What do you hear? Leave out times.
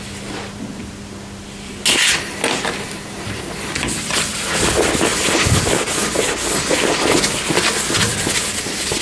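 Belt grinder running with a leaf-spring steel bowie blade held against the abrasive belt.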